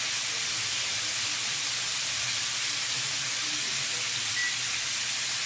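Chicken tenders deep-frying in hot oil in a stainless steel pan: a steady, even sizzle, the oil on medium-high heat at what the cook calls a perfect frying temperature.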